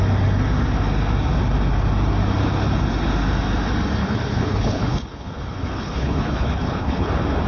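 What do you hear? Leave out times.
Scania 113M truck's diesel engine running under load as the truck drives off, a steady low rumble with road noise.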